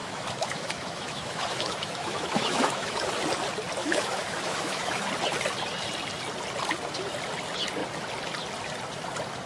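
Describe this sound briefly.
Steady rushing, hissing outdoor noise on a nest webcam's microphone, with short faint high sounds now and then.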